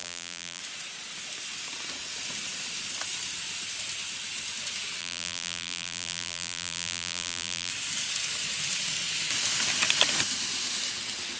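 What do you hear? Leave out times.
N gauge model trains running on the track.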